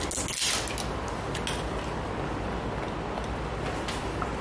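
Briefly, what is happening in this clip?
Fish sauce (nam pla) being poured from a bottle onto chopped chillies and garlic: scattered drips and small clicks.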